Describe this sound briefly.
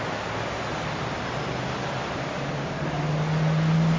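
Midtown street traffic: a steady wash of passing cars.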